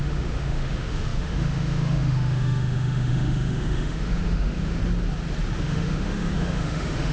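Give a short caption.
Heavy rain and rushing water.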